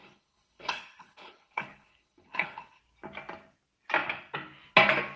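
Irregular metal clanks and knocks, about a dozen, as the steel table of a Euro Craft DP 201 drill press is worked onto its bracket and clamped on the column. The loudest clank comes near the end with a short metallic ring.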